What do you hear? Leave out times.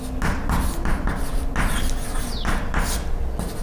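Chalk writing on a chalkboard.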